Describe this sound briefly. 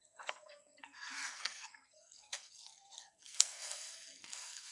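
Dry bamboo leaves and thin stems rustling and crackling as they are handled and pushed aside. There are a few sharp cracks among them.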